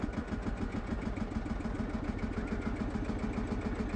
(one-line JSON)
{"title": "Thwing, UK - Field Marshall Tractors", "date": "2016-06-25 13:30:00", "description": "Recorded at a Farm machinery and Tractor sale ... the tractors are warmed up prior to the auction ... one tractor fires up followed by another at 04:40 approx. ... lavalier mics clipped to baseball cap ... focus tends to waiver as my head moves ...", "latitude": "54.11", "longitude": "-0.42", "altitude": "107", "timezone": "Europe/London"}